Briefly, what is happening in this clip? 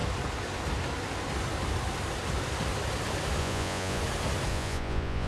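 Swamp buggy driving through shallow marsh water: its big tyre churns and splashes steadily over the low rumble of the engine.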